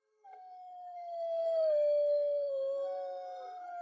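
A dog howling: one long howl that slowly falls in pitch, with a second howl joining near the end and cutting off abruptly.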